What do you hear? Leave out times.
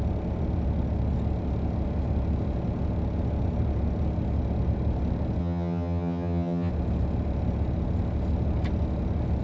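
Caterpillar C13 ACERT diesel engine of an MCI D4500CL coach heard from inside the bus, running steadily.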